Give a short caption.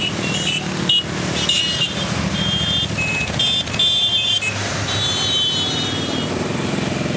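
A long stream of motorcycles riding past, their engines running in a steady rumble, with horns honking again and again in several spells over it.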